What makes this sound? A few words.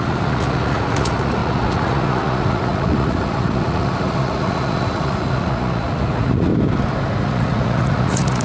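excavator engine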